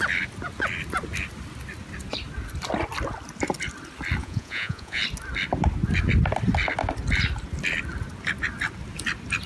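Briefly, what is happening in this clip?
White domestic ducks quacking in rapid strings of short calls.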